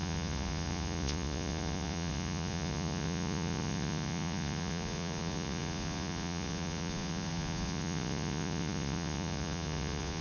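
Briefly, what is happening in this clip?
Steady electrical mains hum with faint hiss and no other sound.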